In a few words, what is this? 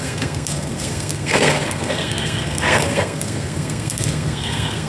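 animal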